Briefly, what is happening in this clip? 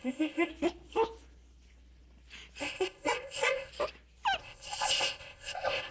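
Monkeys calling: bursts of short, sharp chattering calls and squeals that bend in pitch.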